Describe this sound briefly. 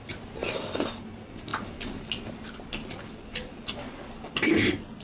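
Close-up mouth sounds of eating soft khichdi by hand: chewing with many small wet clicks, and fingers squishing the rice.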